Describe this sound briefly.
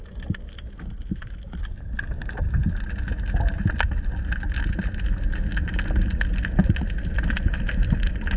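Muffled underwater sound from an action camera in a waterproof housing: a low rumble and sloshing of water moving around it.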